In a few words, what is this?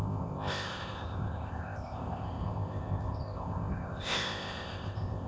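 breathing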